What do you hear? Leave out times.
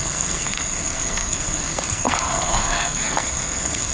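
Scattered soft clicks and rustles of hands searching through wet mud and grass stems, over a steady high whine.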